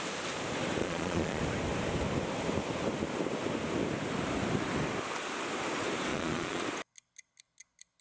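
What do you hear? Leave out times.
Surf breaking and washing up a beach, with wind buffeting the microphone.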